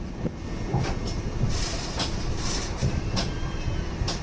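Subway car running on the rails, heard from inside the car: a steady low rumble with a string of sharp, unevenly spaced clacks and rattles.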